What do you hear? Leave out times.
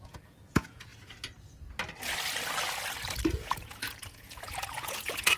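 Pieces of ribbon fish being washed by hand in a bowl of water: a few light knocks.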